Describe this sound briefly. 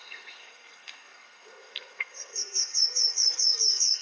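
Common nightingale singing.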